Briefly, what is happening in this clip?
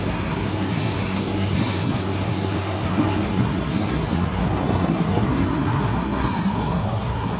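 Steady background noise with a low hum and indistinct voices, with a few faint ticks.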